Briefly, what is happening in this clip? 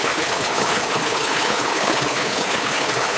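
A small mountain creek cascade pouring between rocks into a shallow pool: a steady splashing rush of falling water.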